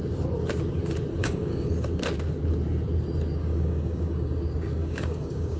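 A deck of tarot cards being shuffled by hand, with a few short card snaps, over a steady low outdoor rumble.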